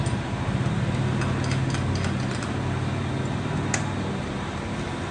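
Light metallic clicks of a steel hex key on the stainless steel bolts and plate as the four flange bolts are undone, over a steady low hum.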